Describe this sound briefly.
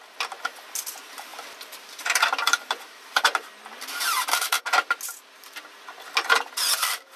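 Cordless drill-driver driving screws into a wooden box frame in repeated short bursts, with clinks and rubbing of handled screws and wood between the bursts.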